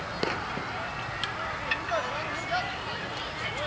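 A pitched baseball smacking once into the catcher's mitt about half a second in, followed by players and spectators calling out and shouting across the field.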